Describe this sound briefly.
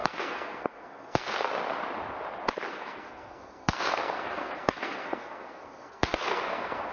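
Weco 'Epic' nine-shot firework cake firing.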